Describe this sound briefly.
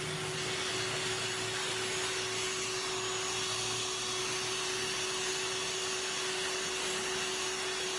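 Black & Decker PAV1205 Pivot 12 V handheld car vacuum running steadily as its nozzle is drawn over a carpeted car floor mat: a constant rush of air with a steady motor whine at one pitch.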